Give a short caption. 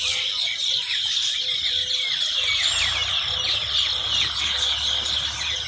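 Steady high-pitched chirring of insects, such as crickets or cicadas, running on without a break.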